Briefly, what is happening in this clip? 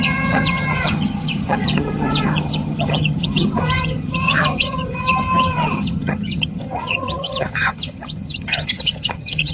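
A flock of chicks peeping rapidly and continuously as they feed, their beaks tapping on the concrete floor.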